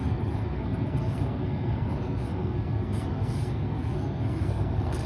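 Felt-tip marker pen writing Urdu letters on paper, faint short scratchy strokes, one clearer stroke about four and a half seconds in, over a steady low hum.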